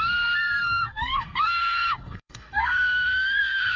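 Young women screaming while flung on a Slingshot reverse-bungee ride: three long, high-pitched screams with short breaks between them, over a low rush of wind.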